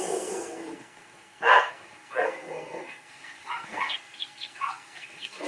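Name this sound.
animal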